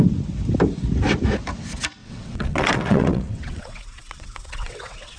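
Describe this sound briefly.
Canoe paddling on calm water: paddle strokes dipping and pulling, with water trickling off the blade and lapping at the hull.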